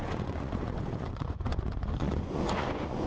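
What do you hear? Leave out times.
Steady wind buffeting the skydiver's helmet-mounted camera microphone during the parachute descent.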